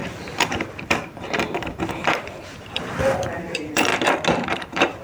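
Scattered light clicks and taps of a Cruz Ramirez colour-changing toy car's body shell being pressed and fitted onto its chassis, with a quick run of clicks near the end.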